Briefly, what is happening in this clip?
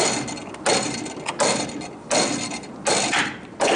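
Hammer driving nails into timber roof rafters.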